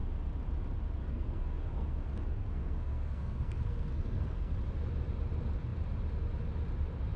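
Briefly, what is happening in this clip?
Steady road and engine noise heard inside the cabin of a moving car, dominated by a deep, even rumble.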